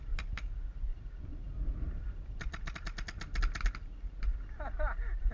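Paintball marker firing sharp pops: three shots at the start, then a rapid string of about a dozen shots in just over a second, one more, and two quick shots near the end.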